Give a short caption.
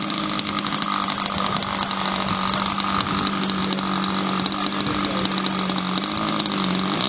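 RC model airplane's small engine and propeller running.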